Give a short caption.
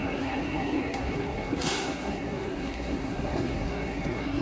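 Vande Bharat Express electric trainset rolling slowly past: a steady rumble of wheels on rail with faint, repeated clicks and a little wheel squeal, and people's voices.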